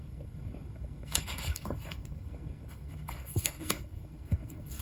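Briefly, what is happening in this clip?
Pages of a thick collaged scrapbook journal being turned by hand: quiet paper rustling with many short, scattered crackles as stiff, glued-on pages flip over.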